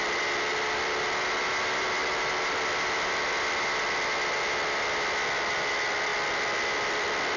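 Paramotor engine and propeller running steadily in flight: a loud, unbroken drone with a steady high whine on top, close to the motor.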